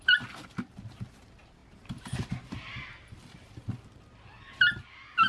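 A small puppy giving a few short, high-pitched yips as it scrabbles in a bin lined with a plastic garbage bag, the plastic rustling and knocking under its paws.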